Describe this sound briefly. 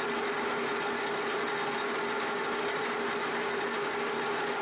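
1942 Springfield 16-inch engine lathe running steadily under power feed, its gear train whirring with a steady hum, while it takes a turning cut on a 1-inch mild steel bar.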